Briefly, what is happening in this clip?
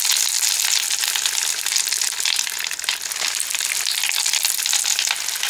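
Popping candy crackling and fizzing as it dissolves in liquid in a self-stirring mug: a dense run of fine pops.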